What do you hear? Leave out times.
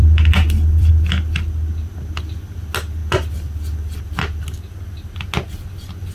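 Irregular small clicks and taps from a smartphone being handled with small repair tools.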